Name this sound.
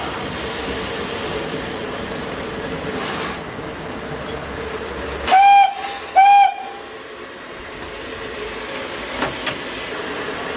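steam whistle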